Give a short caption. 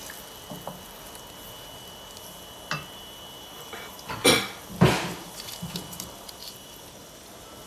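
Wooden spoon knocking and scraping against a stainless steel pot while butter is stirred; a handful of scattered knocks.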